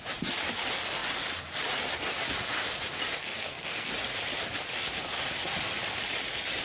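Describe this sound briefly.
Plastic wrap being handled and crinkled.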